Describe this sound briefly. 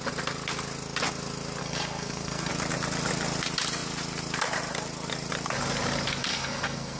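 Skateboard rolling on concrete.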